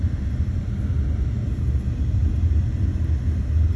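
Steady low rumble of a car driving on a snowy road, heard from inside the cabin.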